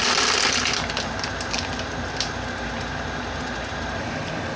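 Plastic instant-noodle packet crinkling as it is handled for about the first second, then the steady faint noise of a gas stove burner under a pan of water heating toward the boil, with a few faint ticks.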